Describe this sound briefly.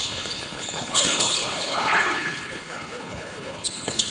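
Basketballs bouncing on a gym floor in a pickup game, sharp repeated thuds scattered irregularly, with players' voices and calls in the hall.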